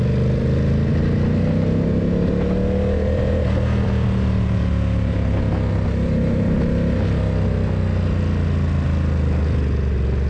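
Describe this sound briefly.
Ducati SuperSport 939's L-twin engine running under way, its pitch climbing and dropping several times with throttle and gear changes.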